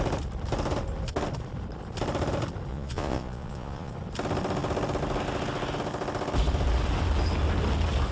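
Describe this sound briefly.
Rapid machine-gun fire in long bursts broken by short pauses.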